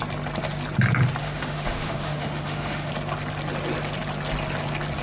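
Creamy beef stroganoff sauce simmering in a frying pan, with a steady low hum underneath and a brief knock about half a second in.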